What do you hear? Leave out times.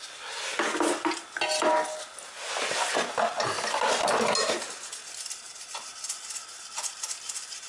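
Metal tools scraping and clinking against burner parts in a sheet-metal drip pan as the parts are scrubbed clean.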